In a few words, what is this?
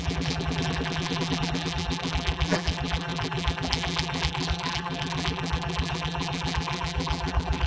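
tractor engine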